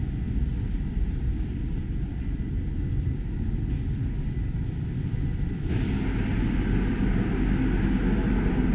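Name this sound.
washing machine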